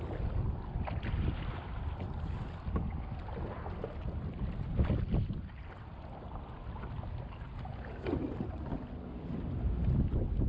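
Water sloshing and splashing against a kayak's bow right at the microphone, with irregular splashes, the loudest about four and a half seconds in. Wind buffets the microphone throughout.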